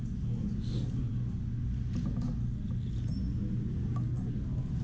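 Steady low rumble of room noise, with a few faint clinks of a ceramic spoon and chopsticks against a bowl of noodles.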